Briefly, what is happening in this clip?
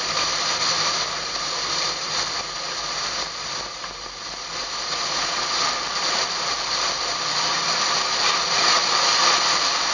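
Wind rushing over a hood-mounted camera in a waterproof case on a car at track speed, a steady loud hiss that drowns out the car's engine.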